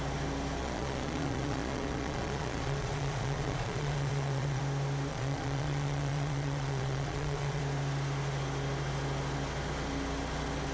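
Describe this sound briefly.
Toro Z-Master 4000 zero-turn mower's engine running at a steady, even speed while mowing grass, a continuous loud hum with no change in pitch.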